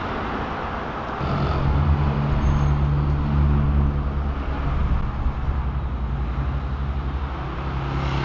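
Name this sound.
car traffic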